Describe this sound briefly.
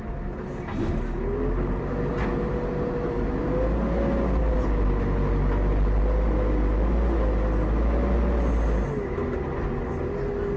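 JCB 3DX backhoe loader's diesel engine running hard under hydraulic load, its pitch wavering up and down as the loader works.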